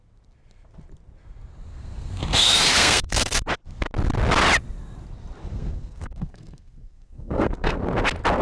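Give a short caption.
Wind rushing over the camera's microphone during a rope jump's free fall and pendulum swings.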